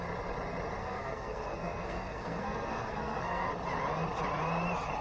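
Radio-controlled amphibious model truck driving over wet sand, its motor and drivetrain giving a steady whine that rises in pitch for a moment about halfway through.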